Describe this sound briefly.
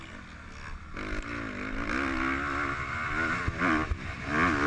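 Youth motocross dirt bike engine heard from on the bike, revving up and falling back again and again as the rider accelerates and shifts along the track. Sharp knocks from bumps come through now and then over a constant low rumble.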